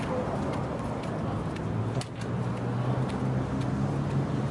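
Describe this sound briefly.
Motorcycle engines running among city street traffic.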